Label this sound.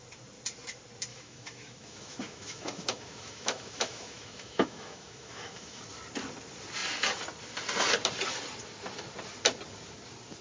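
handling clicks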